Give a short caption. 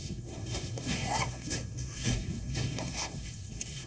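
A plastic spoon scooping fruit custard out of a glass bowl: soft scrapes and light taps.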